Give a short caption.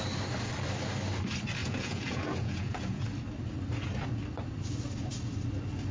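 Wire whisk mixing batter in a stainless steel bowl.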